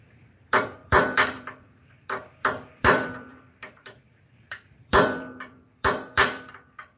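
Hammer striking a steel punch held against the cylinder head of a Briggs and Stratton engine: a series of sharp metallic taps, each with a short ring, starting about half a second in and coming irregularly at about two a second. The blows stake the head metal with small dents around a valve guide that had worked loose and pushed out, to hold it tight.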